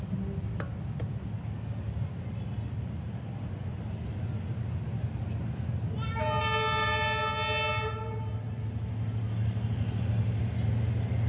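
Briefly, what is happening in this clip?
D19E diesel-electric locomotive hauling a passenger train toward a level crossing.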